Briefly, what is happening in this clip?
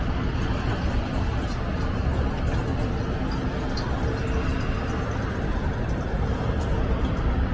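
Steady low rumble of outdoor city ambience, like distant traffic, with no distinct events.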